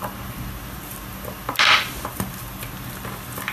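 A single sharp clack of a small hard object being knocked or set down, about one and a half seconds in, amid a few faint handling clicks over a steady low hum.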